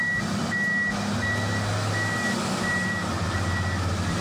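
Large rigid mining haul truck's diesel engine running with a low rumble while its backup alarm beeps steadily, about seven single-tone beeps roughly 0.7 s apart.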